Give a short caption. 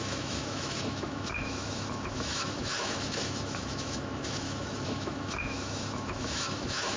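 Soft rustles and a few light knocks of dough being pressed and rolled out with a wooden rolling pin on a plastic sheet, over a steady low hum.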